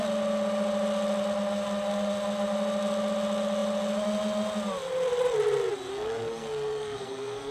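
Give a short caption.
FPV quadcopter's brushless motors whining, picked up by its own onboard camera.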